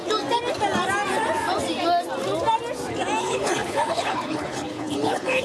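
Chatter: several children's voices talking at once, none clearly heard above the others.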